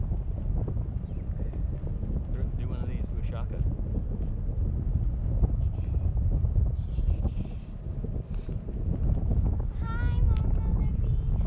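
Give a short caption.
Wind buffeting the microphone of a camera on a parasail tow bar, moving over the sea, as a steady low rumble, with short bursts of voices now and then.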